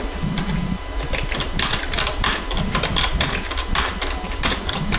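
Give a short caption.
Typing on a computer keyboard.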